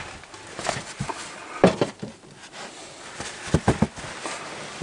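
Hanging clothes being pushed about and handled: soft fabric rustling, with one sharp knock a little under two seconds in and a quick run of three or four knocks near four seconds in.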